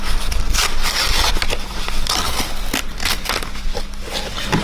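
Used paper oil-filter element being cut open with a blade and its oil-soaked pleats pulled apart by hand: an irregular run of short, sharp snips, cracks and rips.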